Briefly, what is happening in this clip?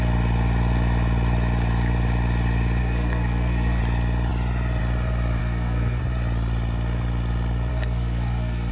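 New Holland 3630 tractor's three-cylinder diesel engine running steadily under load while pulling a tiller through the soil. It starts loud and fades slowly as the tractor draws away.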